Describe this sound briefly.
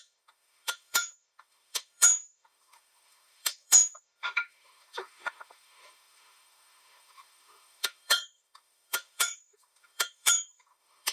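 Hammer blows on an anvil while forging steel for a broad axe, each strike ringing out metallically.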